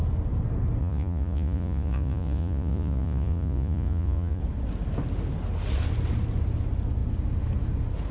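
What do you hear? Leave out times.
Steady low rumble of a charter boat's engine idling while the boat drifts, with water washing against the hull.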